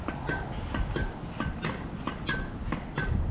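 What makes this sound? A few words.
pogo stick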